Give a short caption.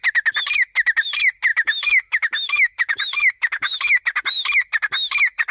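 Grey francolin calling.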